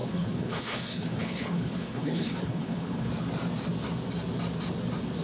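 A felt-tip marker drawing straight lines on paper: a run of short strokes, the strongest about half a second in.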